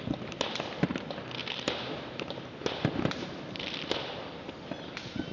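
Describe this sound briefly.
Many fireworks going off at once across a neighbourhood.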